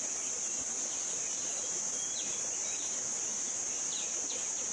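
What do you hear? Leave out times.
Forest ambience with scattered bird chirps.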